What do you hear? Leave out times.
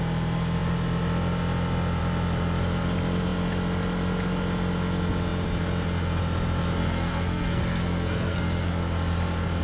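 Side-by-side UTV under way.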